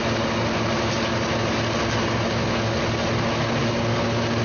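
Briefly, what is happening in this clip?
Giant truck-mounted wood chipper running under power while chipping logs, a loud, steady heavy diesel drone mixed with a rough grinding noise.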